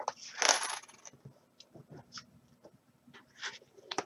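Small hard plastic counting tokens clattering together as they are handled, in a short burst of clicks and clinks about half a second in, with a few faint ticks after. A brief rustle of a laminated card on a wooden tabletop near the end.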